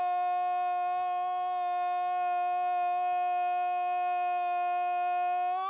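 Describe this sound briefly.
Football commentator's goal cry.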